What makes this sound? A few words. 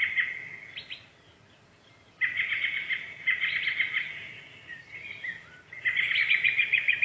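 songbird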